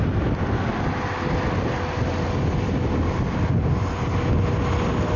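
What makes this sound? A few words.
wind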